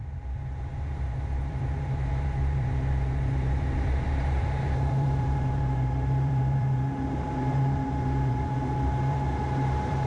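Cockpit noise of a CT-156 Harvard II trainer's PT6A turboprop engine: a steady deep drone with a thin high whine over it. It fades in over the first couple of seconds, then holds steady.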